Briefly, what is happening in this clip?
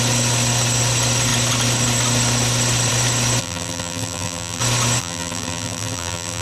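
Atlas 618 bench lathe's motor and belt drive running steadily while a brass oil cup is parted off hex stock.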